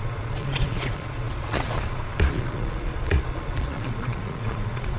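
A few computer mouse clicks, the two loudest about a second apart near the middle, over a steady low hum.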